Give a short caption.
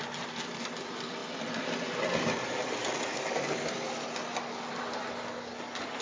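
1930s Lionel 249E tinplate O-gauge steam locomotive running on three-rail track, its electric motor and gears whirring steadily with the wheels clicking over the rails. The motor runs smoothly at only about 9 volts, a sign of a healthy motor.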